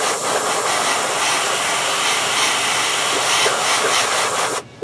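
Airbrush spraying paint onto a small crankbait: a steady hiss of air that cuts off abruptly near the end as the trigger is released.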